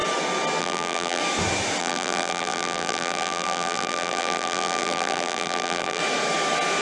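Handheld hair dryer running steadily: a constant rush of air with a steady, thin motor whine over it.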